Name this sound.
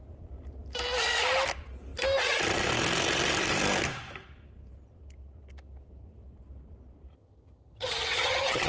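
orbital sander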